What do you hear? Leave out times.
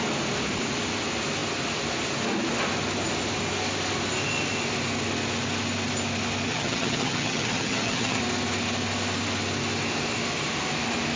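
Liebherr LB 36 rotary piling rig's diesel engine running steadily with a constant low hum, with four sharp knocks from the rig's drilling gear spread through it.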